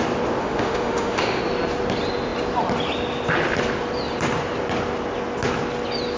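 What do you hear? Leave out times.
A basketball bouncing and being dribbled on an outdoor court, with irregular sharp thuds.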